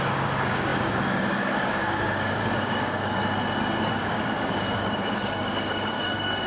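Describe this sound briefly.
Diesel multiple unit (KRDE) of the Bandung Raya local service passing close by.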